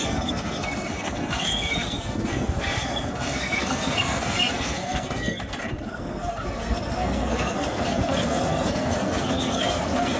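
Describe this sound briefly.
Komatsu D375A crawler dozer driving across dirt: its diesel engine runs under a steady dense clatter from its steel tracks.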